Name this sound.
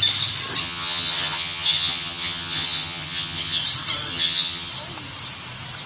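animal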